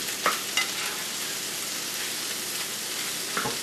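Egg scramble sizzling in a nonstick skillet on a stove burner that has just been switched off but is still hot, with a few short scrapes of a plastic spatula stirring it, about half a second in and again near the end.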